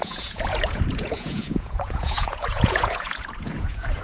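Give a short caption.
Shallow river water swishing and splashing around an angler's legs as he wades.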